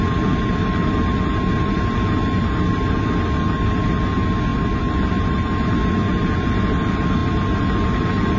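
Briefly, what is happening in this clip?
Ekolot Kr-030 Topaz ultralight's engine and two-blade propeller droning steadily in flight, heard from inside the cockpit along with airflow noise.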